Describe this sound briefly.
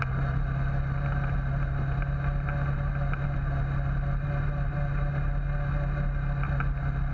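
Suzuki KingQuad 400 FS ATV's single-cylinder engine running at a steady pace while under way, a continuous drone whose pitch barely changes.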